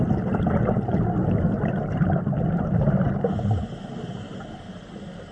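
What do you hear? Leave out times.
Scuba diver breathing through a regulator, heard underwater.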